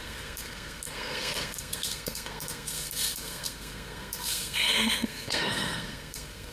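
Scattered clicks of a computer mouse and keyboard as shapes are selected, resized and copied in a drawing program, with a short rustling noise about four and a half seconds in.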